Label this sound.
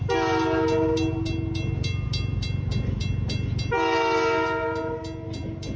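train horn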